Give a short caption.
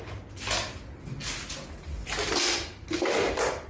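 Footsteps crunching over rubble and debris.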